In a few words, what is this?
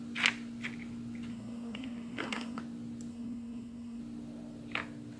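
alligator clip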